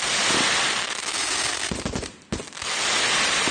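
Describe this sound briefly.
136-shot fireworks compact cake firing.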